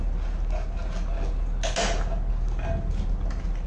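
A kitchen knife cutting and prying coconut flesh out of its shell, with small scrapes and clicks and one sharp knock about two seconds in.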